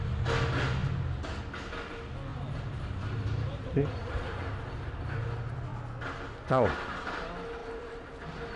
"Autumn shopping afternoon in the time of COVID19": Soundwalk
Chapter CXLV of Ascolto il tuo cuore, città. I listen to your heart, city
Monday December 7th 2020. Short walk and shopping in the supermarket at Piazza Madama Cristina, district of San Salvario, Turin more then four weeks of new restrictive disposition due to the epidemic of COVID-19.
Start at 4:37 p.m., end at h. 5:17 p.m. duration of recording 40’01”''
The entire path is associated with a synchronized GPS track recorded in the (kml, gpx, kmz) files downloadable here:
Torino, Piemonte, Italia, 7 December 2020